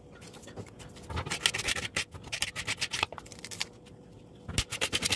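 Dry red onion skin crackling and rustling as it is peeled and scraped away with a small kitchen knife, in three short spells of scratching, with a faint steady hum underneath.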